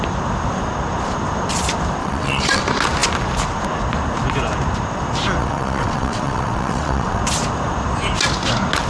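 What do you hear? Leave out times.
Tennis racquets striking the ball during doubles rallies on an outdoor hard court.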